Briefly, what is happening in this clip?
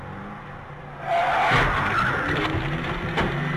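Car engine running as heard through a dashcam's microphone.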